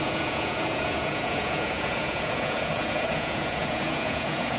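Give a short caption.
Motor of a homemade rope-twisting machine running steadily, twisting strips cut from PET bottles into clothesline rope; an even, unchanging hum with no pauses.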